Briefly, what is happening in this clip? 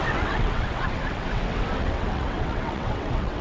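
Small, gentle waves washing onto a sandy beach, with wind rumbling on the microphone.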